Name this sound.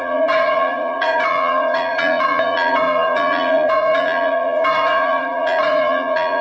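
church bell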